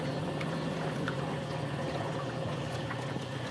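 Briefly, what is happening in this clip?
A boat's outboard motor running steadily: a low engine hum with a thin steady whine above it.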